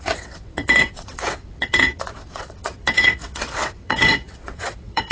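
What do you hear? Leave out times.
Round crackers set down one at a time on a plate, each landing with a light clink that rings briefly.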